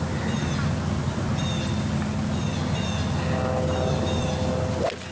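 A golf iron striking the ball on a tee shot: one sharp click about five seconds in, over low steady outdoor noise, with a bird chirping faintly about once a second. The ball was caught off the clubface, by the player's own account.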